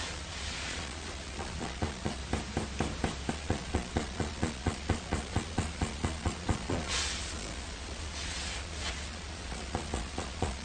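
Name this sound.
coloured pencil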